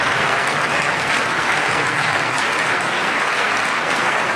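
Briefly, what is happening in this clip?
Large audience applauding at the close of a lecture.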